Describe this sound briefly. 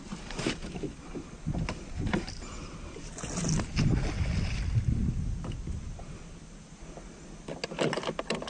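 Scattered knocks and clicks of a fish and gear being handled on a plastic fishing kayak, over a low rumble.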